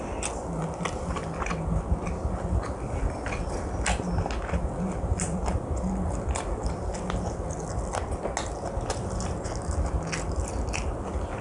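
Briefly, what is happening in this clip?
A person chewing a mouthful of food close to the microphone, with many wet mouth clicks and smacks and a few short hummed sounds.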